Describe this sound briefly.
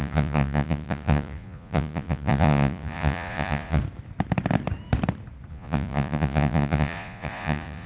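Fireworks grand finale.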